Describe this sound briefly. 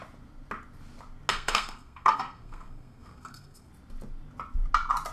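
Plastic wrapping crinkling and tearing and cardboard rustling as a sealed trading-card box is unwrapped and opened, in irregular bursts with a few sharp taps and clicks.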